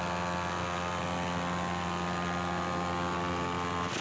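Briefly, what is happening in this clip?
Motorcycle engines being revved hard in quick succession.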